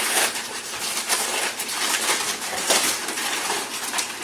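Gift wrapping paper being torn and crumpled by hand: an irregular run of ripping and crinkling.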